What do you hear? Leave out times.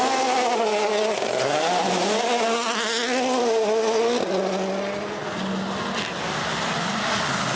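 World Rally Championship Rally1 cars' turbocharged four-cylinder engines at full throttle on gravel, the engine note rising and falling with each gear change.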